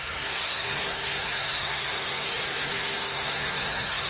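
Handheld cordless power tool running steadily at full speed as it cuts into a freshly dug, dirt-covered sassafras root.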